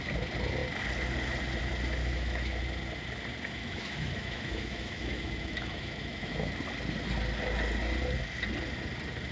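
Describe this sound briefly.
Sportfishing boat's engines running, with water rushing past the hull: a low rumble that swells and eases several times.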